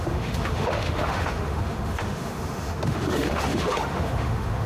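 Oars pulling a rowboat through swamp water: two strokes of splashing and dripping about two and a half seconds apart, with a single sharp knock between them, over a steady low rumble.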